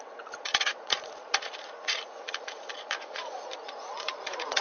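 Scattered light metallic clinks and knocks of steel angle iron being set down and shifted on a steel welding table, with quiet between them. A faint wavering tone starts near the end.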